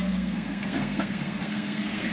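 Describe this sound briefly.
A 4x4's engine running at low revs, heard from inside the cab as it crawls over rock, its note rising and falling slowly as the throttle is worked.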